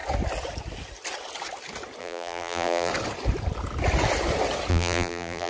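Wind buffeting the microphone in irregular low gusts, over choppy sea water sloshing against a small outrigger boat.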